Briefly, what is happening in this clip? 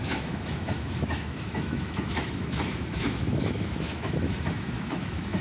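Hopper wagons of a coal freight train rolling past: a steady heavy rumble of steel wheels on rail, with frequent sharp clicks and clanks as the bogies pass over the rail joints.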